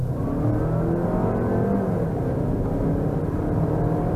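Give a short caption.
2018 Geely SUV's engine under full-throttle acceleration in normal drive mode, heard from inside the cabin. The engine note climbs in pitch and drops back as the automatic gearbox shifts up, several times.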